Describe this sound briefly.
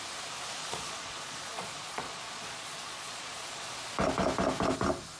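Shredded cabbage frying in a nonstick pan with a steady low sizzle. A few light taps of a wooden spatula.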